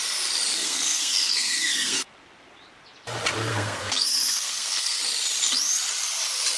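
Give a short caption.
Woodworking power tools working wood.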